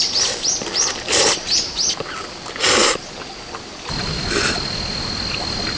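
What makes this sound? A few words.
bird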